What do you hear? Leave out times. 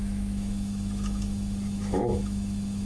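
A steady low hum, with a few light clicks and taps from hands handling the wires and the stepper motor's metal housing while soldering.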